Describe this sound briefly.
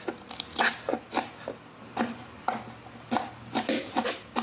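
Kitchen knife slicing green bell peppers on a wooden cutting board.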